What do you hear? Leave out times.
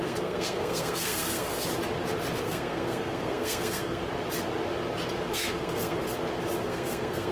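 Paintbrush rubbing and scraping across a stretched canvas in short, irregular strokes, faint, over a steady low room hum.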